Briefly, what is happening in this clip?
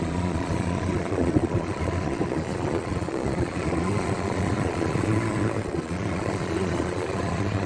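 Snowmobile engine running under way, heard from the passenger seat.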